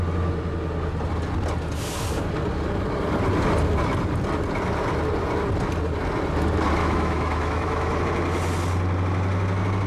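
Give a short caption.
Ural truck engine running steadily under way on a rough dirt road, heard from inside the cab.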